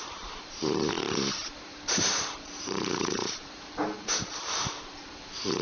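English bulldog snoring in its sleep: four low snores, a second or two apart, with an airy breath between each.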